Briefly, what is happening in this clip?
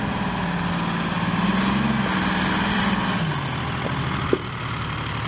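The Erie Bucyrus backhoe's three-cylinder diesel engine runs steadily, its speed dipping and recovering a few times.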